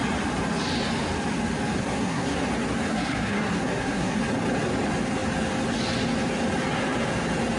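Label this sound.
machinery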